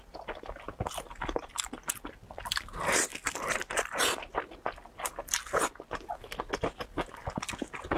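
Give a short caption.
Close-miked chewing of a sticky-rice meat zongzi, a run of irregular wet mouth clicks and squelches.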